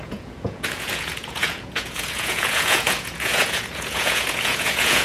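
Packaging crinkling and rustling while an inflatable travel pillow is unpacked from its box, starting about a second in and going on with many small crackles.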